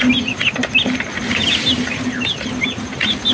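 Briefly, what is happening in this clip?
A group of young chicks peeping continuously, many short high cheeps overlapping, while they feed from a plastic feeder. Scattered sharp taps come through as they peck at the feed in the tray.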